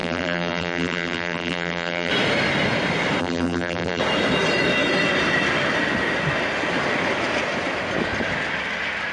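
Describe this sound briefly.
VIA Rail LRC passenger cars rolling past close by, a steady rush of wheels on rail with faint high ringing.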